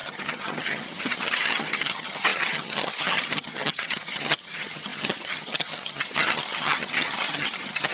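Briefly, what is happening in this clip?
Steady crunching of strides over crusted, frozen snow, as a skier or walker moves along.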